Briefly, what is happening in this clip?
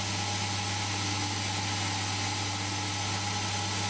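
Drill press running steadily while a spinning carbide flow drill is pressed into a hardened steel file, friction-heating it red-hot to melt a hole through.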